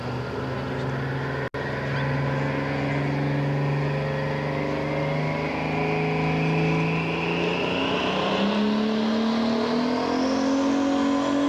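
Pulling semi truck's diesel engine running at held revs, then revving up from about two-thirds of the way in as the truck launches into the pull against the sled. A high whine climbs steadily in pitch throughout.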